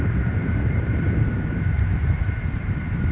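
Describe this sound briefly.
Boeing 747 Shuttle Carrier Aircraft's four turbofan jet engines at low power as it rolls slowly along the runway after landing: a steady rumble that swells and fades, with a thin steady whine above it.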